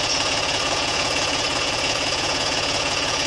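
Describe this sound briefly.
John Deere tractor's diesel engine idling steadily, with a rapid, even knock.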